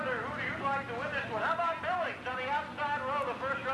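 A man's voice over a public-address system, the words unclear, over a steady low rumble.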